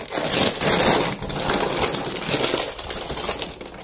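Sealed clear plastic bags of small plastic building pieces crinkling continuously as they are handled.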